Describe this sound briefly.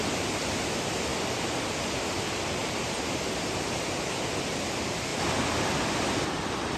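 Steady heavy rain falling, a dense even hiss.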